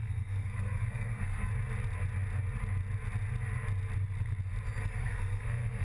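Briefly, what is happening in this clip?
Steady low engine drone, holding the same speed and loudness throughout.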